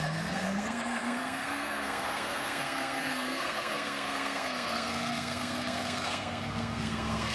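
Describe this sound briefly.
Diesel Chevrolet Silverado HD pickup doing a burnout.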